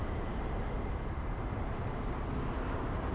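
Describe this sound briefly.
Steady road noise heard from a moving scooter: wind on the microphone, the scooter's small engine and the surrounding traffic.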